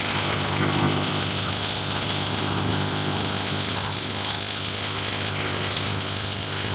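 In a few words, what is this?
aircraft engine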